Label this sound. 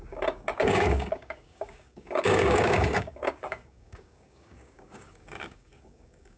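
sewing machine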